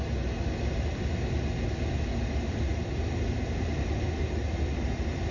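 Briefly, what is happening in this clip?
A-10 Thunderbolt II in flight, heard from inside the cockpit: an even, low rumble of its twin TF34 turbofan engines and the air rushing past, with faint steady tones above it.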